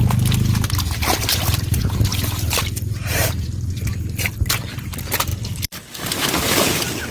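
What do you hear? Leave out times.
Wet mud and shallow water squelching and splashing as a large catfish is grabbed and handled by hand.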